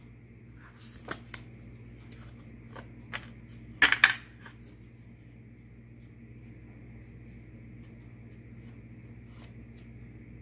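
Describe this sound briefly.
Oracle cards being handled: a few sharp snaps and taps as cards are flicked through and drawn.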